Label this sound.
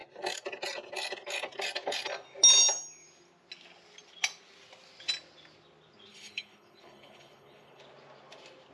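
impact wrench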